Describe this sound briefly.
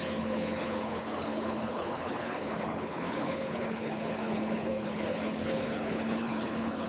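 XCMG crawler excavator's diesel engine running steadily under load as the machine digs and swings, a constant drone with an unchanging pitch.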